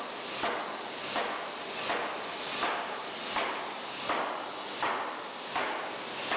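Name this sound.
forging hammer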